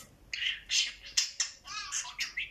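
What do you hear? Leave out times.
Budgerigar warbling and chattering: a fast, near-continuous run of chirps, clicks and squawky notes with brief pauses.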